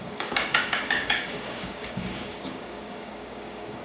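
A puppy's claws clicking on a hardwood floor as it scrambles after a tennis ball: a quick, uneven run of about eight light clicks in the first second and a half, then quieter.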